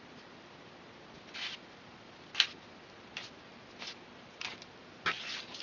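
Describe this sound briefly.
Craft knife blade cutting into a flattened barley-straw sheet: short, irregular scratches and clicks.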